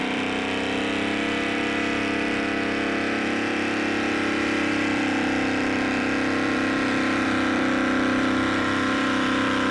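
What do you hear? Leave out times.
Pulling tractor's engine running hard at high, steady revs under heavy load.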